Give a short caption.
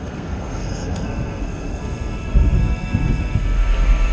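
A 57 mm naval gun.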